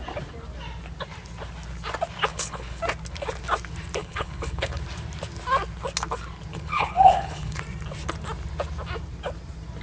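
One-week-old Boston bulldog puppies nursing: a run of soft, wet suckling clicks and smacks, with a few short puppy squeaks and whimpers, the loudest about two-thirds of the way in.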